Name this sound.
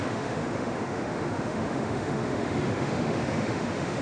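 ocean waves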